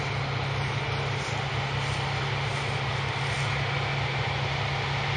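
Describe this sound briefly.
New Holland CX8090 combine harvester working through barley, its engine and threshing machinery giving a steady, unbroken low drone.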